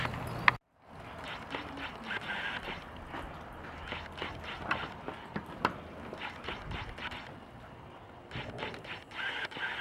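Handling noise from a camcorder being moved and set down: scattered light clicks and knocks, coming after a brief dead drop-out about half a second in.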